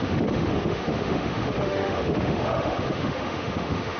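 Wind gusting on the microphone with irregular, rumbling buffets, with ocean surf washing behind it.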